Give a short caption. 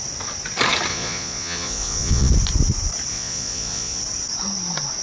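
A steady, high-pitched chorus of insects buzzing.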